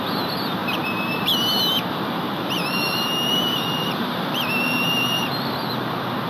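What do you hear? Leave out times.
Birds calling.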